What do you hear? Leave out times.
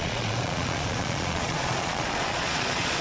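Rain on a wet street.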